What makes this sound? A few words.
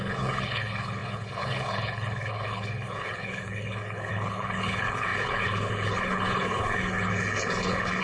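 airplane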